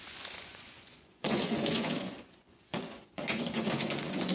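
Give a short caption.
A stream of water splashing onto a coated car hood.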